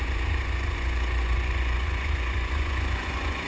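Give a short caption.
Sodi go-kart's small engine running steadily as the kart is driven around the track, with heavy wind rumble on the on-board microphone.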